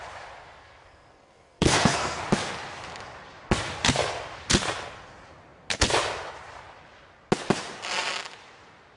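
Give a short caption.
Aerial firework shells fired from mortars in quick succession. About two dozen sharp booms from the launches and the shell bursts come in clusters with short lulls between, and each one fades away slowly.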